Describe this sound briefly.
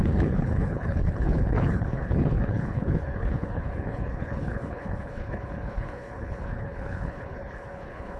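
Storm wind from a small tornado buffeting a security camera's microphone as a heavy low rumble.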